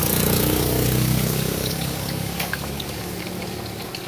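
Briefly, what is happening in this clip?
Meatballs deep-frying in a pot of hot oil: a continuous sizzling and bubbling, with a low rumble coming and going underneath.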